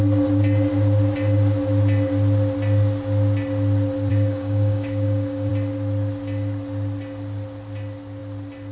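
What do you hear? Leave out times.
A struck bell rings out and slowly fades.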